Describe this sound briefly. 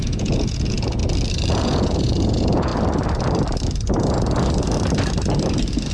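Steady low rumble of wind and sea around an open fishing boat, buffeting the camera microphone.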